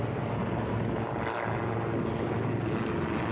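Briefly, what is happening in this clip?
Military helicopter flying overhead: a steady rotor and engine drone whose pitch shifts as it passes.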